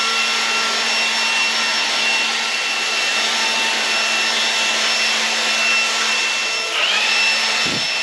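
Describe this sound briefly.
Handheld leaf blower running steadily with a high whine, blowing dust out of a barn aisle.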